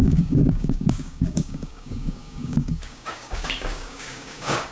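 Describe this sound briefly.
Knocks and thumps of a large wooden cable spool being handled and tipped over onto its top.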